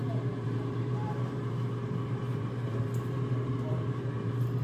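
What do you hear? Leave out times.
A steady low mechanical hum with a faint constant higher tone above it, unchanging throughout.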